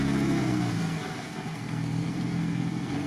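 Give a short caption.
Jeep Wrangler Rubicon's engine pulling through mud.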